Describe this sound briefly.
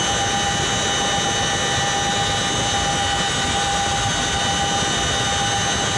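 Cabin noise of a CH-47 Chinook tandem-rotor helicopter, heard from inside with the rear ramp open as it climbs out after takeoff: its twin turboshaft engines and drive train hold several steady high whines over a constant loud rush of rotor and air noise.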